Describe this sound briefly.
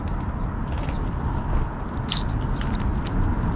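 Sparrows pecking and shuffling in dry sunflower seed hulls close to the microphone: a scatter of small sharp clicks and crunches. A few short, high bird chirps come through.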